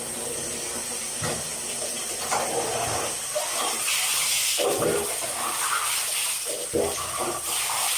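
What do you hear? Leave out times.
Water splashing and dripping as a pug is washed by hand on a tiled shower floor, with a few small knocks.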